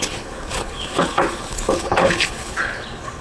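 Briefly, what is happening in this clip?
Birds calling in the background with many short chirps, over a steady outdoor hiss.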